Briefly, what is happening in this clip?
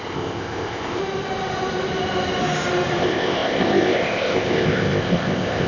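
Electric train running, its motors whining in several tones that slowly fall in pitch while the sound and a low rumble grow louder, as a train slowing on its approach.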